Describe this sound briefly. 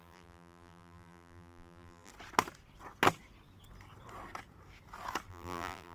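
Freestyle skateboarding on rough asphalt.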